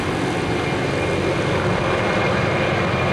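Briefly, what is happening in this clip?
A formation of four MD 500 and Mil Mi-2 helicopters flying low overhead: steady rotor chop with turbine whine.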